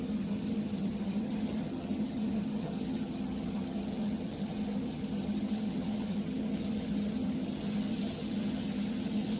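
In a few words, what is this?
motor hum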